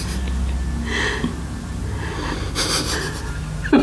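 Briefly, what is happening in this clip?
Soft, breathy exhales and stifled, held-back laughter from people chewing papad while trying to stay silent.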